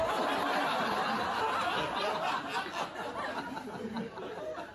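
Audience laughing together, loud at first and dying away over the next few seconds.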